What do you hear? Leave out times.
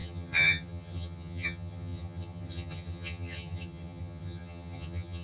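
Hands shaping minced chicken köfte mixture at a glass bowl.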